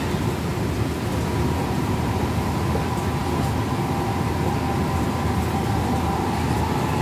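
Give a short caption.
Running noise inside a Tokyo Metro 18000 series electric train: a steady rumble of the wheels on the rails with a steady whine on top.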